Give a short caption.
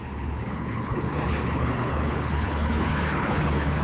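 A motor vehicle driving past close by on the street.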